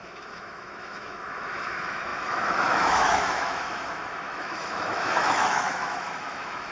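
Strong wind gusting: three gusts swell and fade, about two and a half seconds apart.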